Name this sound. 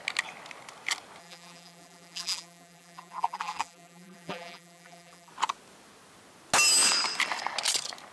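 handgun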